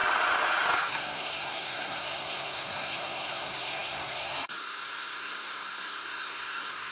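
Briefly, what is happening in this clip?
Drill bit spinning at about 1460 RPM cutting a hole into a small metal wheel hub, a loud, steady cutting noise.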